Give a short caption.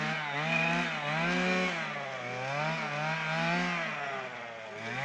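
Petrol brush cutter running hard while cutting through tall grass and weeds, its engine pitch rising and falling over and over as the head swings through the growth and takes the load.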